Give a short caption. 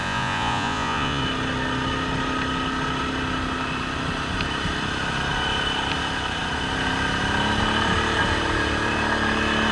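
ATV engine running while being ridden over a gravel creek bar.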